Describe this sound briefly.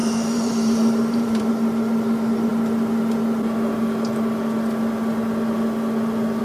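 Oven running while steam-baking custard puddings.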